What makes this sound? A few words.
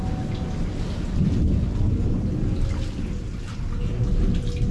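rain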